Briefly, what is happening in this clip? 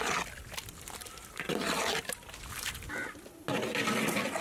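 Coconut milk pouring into a large pot of simmering prawn gravy.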